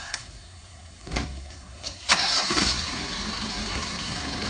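A few clicks and a thump at the food truck, then about two seconds in the truck's motor starts and runs steadily, a low hum with a thin steady whine above it.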